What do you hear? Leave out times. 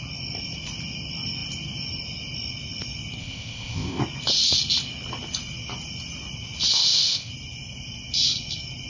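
A cicada on the ground giving harsh bursts of buzzing as it is pestered: several short buzzes.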